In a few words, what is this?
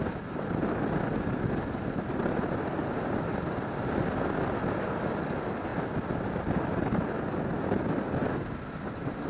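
motorcycle ride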